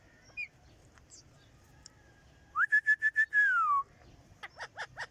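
Rose-ringed parakeet whistling. It gives one held whistle, pulsing at first and then gliding down, and a moment later five quick downward-sweeping chirps.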